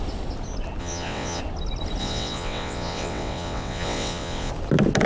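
Steady low rumble of wind and river water around a small fishing boat, with faint high chirps in the middle. Two loud knocks come near the end.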